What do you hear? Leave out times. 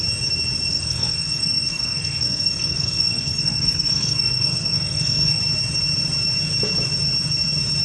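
A cicada chorus: a steady, high-pitched drone over a low rumble.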